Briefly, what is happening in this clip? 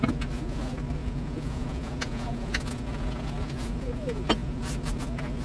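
Scrubbing a kitchen countertop by hand, with scattered light clicks and taps over a steady low hum.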